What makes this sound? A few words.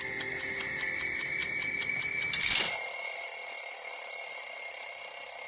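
alarm clock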